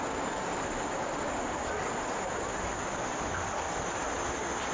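Steady night-time outdoor ambience: a faint murmur of voices under a constant high-pitched hiss.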